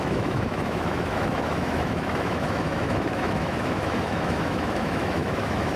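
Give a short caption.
Steady, loud drone of the MC-130J tanker's four turboprop engines and rushing airflow, heard inside the cabin at an open door in flight. It runs without a break.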